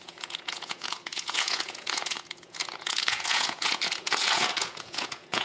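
Foil wrapper of a 2011-12 Panini Rookie Anthology hockey card pack being torn open and crinkled by hand: a run of crackling and crinkling in several louder bursts.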